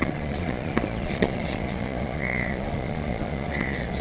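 Outdoor ambience: a steady low rumble with a faint hum, a few scattered faint knocks, and several short chirps.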